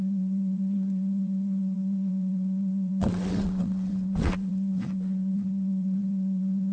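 A steady low hum with faint overtones runs underneath. About halfway through there is a brief rustle, then a sharp knock, the loudest sound, followed by a faint tick.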